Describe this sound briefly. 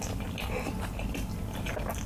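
Close-miked eating sounds of a person eating by hand: continual biting, chewing and crunching, with many sharp wet clicks of the mouth at irregular intervals.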